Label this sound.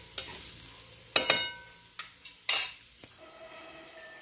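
frying onions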